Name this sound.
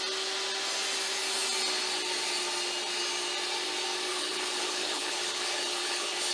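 miter saw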